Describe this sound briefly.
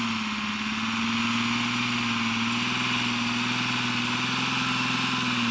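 Old truck's engine pulling a heavy load of firewood up a muddy forest track. It runs at a steady pitch that sags briefly a few times as it labours on the climb.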